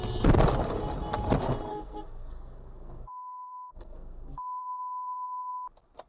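A sudden loud burst of noise with a steady blaring tone through it, lasting about two seconds, from the dashcam car's near-collision with a car cutting across. Then two pure censor bleeps, a short one and a longer one, over muted audio.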